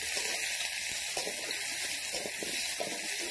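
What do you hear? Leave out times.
Whole garlic bulbs and sliced onion sizzling in hot oil in a kadai.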